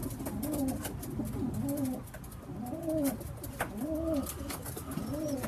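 Pigeons cooing: a run of low coos, each rising and falling in pitch, coming about once a second.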